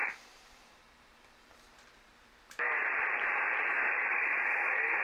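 Receiver hiss from the loudspeaker of an Icom IC-M700 marine HF SSB radio. It cuts out abruptly a fraction of a second in as the squelch closes, stays quiet for about two and a half seconds, then snaps back on as the squelch opens again on the band noise.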